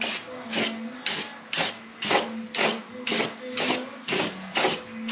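Aerosol can of spray primer being sprayed in short, quick bursts, about two a second, as the nozzle is pressed and released again and again.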